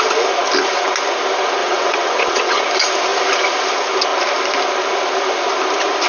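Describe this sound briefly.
Cloth rag wiping Danish oil onto a white oak picture frame: quiet rubbing of cloth on wood.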